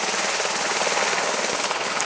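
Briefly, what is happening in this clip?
Helicopter flying over with a load of cement hanging from a long sling line: a steady rotor and engine noise that grows louder and eases off a little as it passes.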